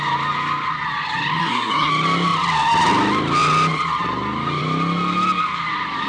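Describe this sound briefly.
Ford Mustang convertible doing donuts: its rear tyres squeal in one steady high screech while the engine revs rise and fall over and over.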